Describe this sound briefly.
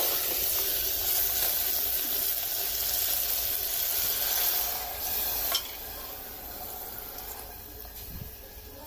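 Soaked rice sizzling in hot oil in a pressure cooker as it is stirred with a perforated metal spoon.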